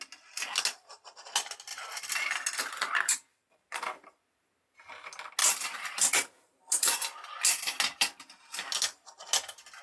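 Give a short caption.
Marbles rolling and clattering through a plastic Gravitrax marble run, with sharp clicks and knocks as they run along the rails and drop through the pieces.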